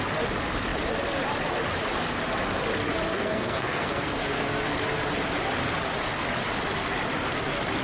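Steady street ambience: an even rushing hiss under the faint murmur of many distant voices.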